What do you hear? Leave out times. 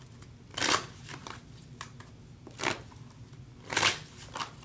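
A deck of tarot cards being shuffled by hand.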